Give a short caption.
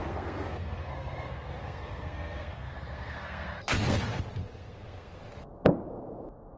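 FGM-148 Javelin anti-tank missile firing.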